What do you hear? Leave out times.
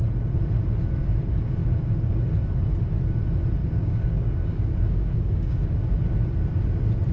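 Boeing 737-800 airliner taxiing, heard inside the cabin over the wing as a steady low rumble from its CFM56 turbofan engines at low thrust, with a faint steady whine.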